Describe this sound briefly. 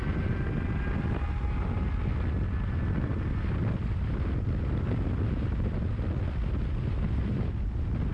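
Motorcycle ridden at speed under heavy wind noise on the rider's microphone.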